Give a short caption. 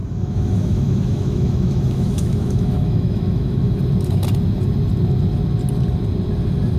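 Cabin noise of an Airbus A330-300 taxiing: a steady low rumble of its Rolls-Royce Trent 700 engines and rolling gear.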